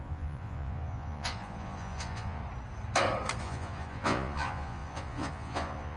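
A hand tool knocking and clinking against the sheet-metal panel of an outdoor A/C condenser as the panel bolts are worked loose: several sharp metallic knocks, two of them ringing briefly, over a steady low hum.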